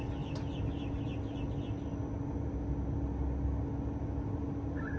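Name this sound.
bird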